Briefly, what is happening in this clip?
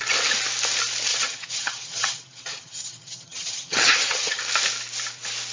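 Bare hands tossing shredded cabbage and mustard greens with sea salt in a large plastic basin: crisp rustling and crunching of the leaves in repeated swells. The greens are being mixed through with salt to wilt them lightly.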